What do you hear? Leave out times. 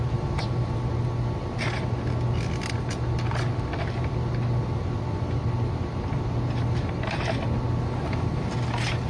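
Plastic parts of a 2009 Toyota Corolla fuel pump module handled and fitted together.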